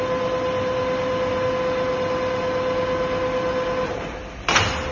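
Titan SC 14 vertical turret lathe running under pendant control: a steady whining tone that stops about four seconds in, then a sudden clunk, after which a low hum carries on.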